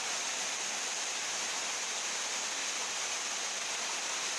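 Heavy rain falling hard: a loud, steady hiss with no letup.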